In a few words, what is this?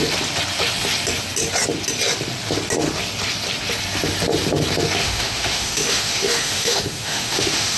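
frying food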